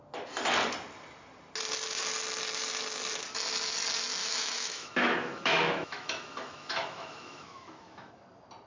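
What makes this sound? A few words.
welder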